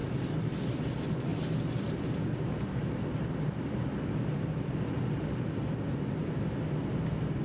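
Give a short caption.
Running noise of a JR Central KiHa 75 diesel railcar under way, heard inside the passenger cabin: a steady low engine drone over wheel and rail rumble.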